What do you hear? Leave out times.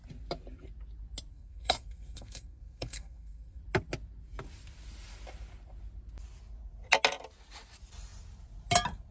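Metal clinking and rattling as a compact camping gas stove's folding pot supports are opened and the burner is fitted to a gas canister.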